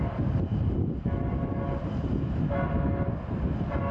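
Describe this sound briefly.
Locomotive horn sounding four blasts, long, long, short and a final long one that keeps going, the standard grade-crossing signal, over a steady low rumble.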